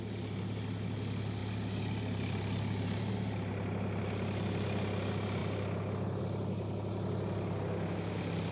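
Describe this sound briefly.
Heavy engine running steadily at an even speed, a low hum with overtones.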